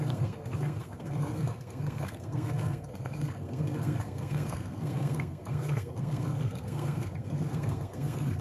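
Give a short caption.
Electrolux LB12Q top-loading washing machine on turbo agitation: the agitator swings back and forth through a load of towels in soapy water.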